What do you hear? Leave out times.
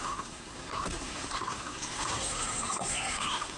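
Jungle ambience.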